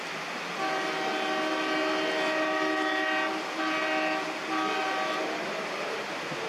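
Diesel locomotive horn, that of an ALCo WDM-3A, sounding one long blast of nearly three seconds, then two short blasts, with another starting right at the end. The horn plays several tones at once, over a steady hiss.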